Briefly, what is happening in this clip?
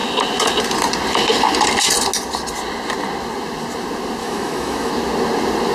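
A ferrocerium fire-starter rod struck over and over with a striker to throw sparks onto tinder.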